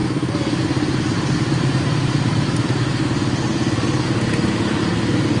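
Steady low drone of an engine running at a constant speed.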